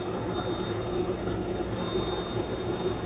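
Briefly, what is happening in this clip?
Aluminium melting furnaces and foundry machinery running: a steady low rumble with a faint high whine.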